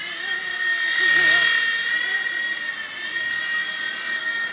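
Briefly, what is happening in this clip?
Small 4-channel electric RC helicopter flying, its motor and rotor giving a steady high-pitched whine.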